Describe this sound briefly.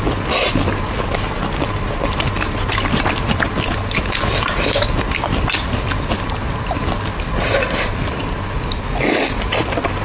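Close-miked chewing of braised pork, potato slices and rice: steady mouth clicks and smacking, with a few louder mouth sounds scattered through.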